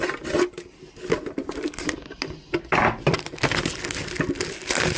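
Clear plastic shrink wrap crinkling and tearing as it is pulled off a card tin by hand, in quick irregular crackles. The loudest tear comes about three seconds in, and the crackling grows dense near the end.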